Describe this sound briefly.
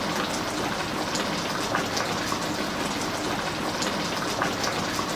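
Seafood and vegetable broth boiling in a frying pan: a dense, steady crackle of many small bubbles bursting.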